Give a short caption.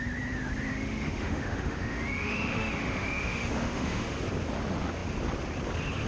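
Off-road motorcycle engine running under way on a dirt track, with wind buffeting the microphone.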